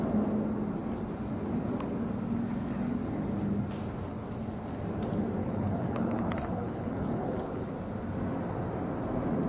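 A steady rumbling background noise with a low hum. Over it come small crisp clicks of haircutting scissors snipping wet hair, with a quick run of snips about six seconds in.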